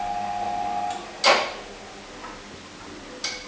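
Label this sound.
tower clock mechanism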